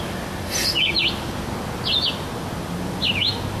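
A bird chirping: three short calls about a second apart, over a faint steady low hum.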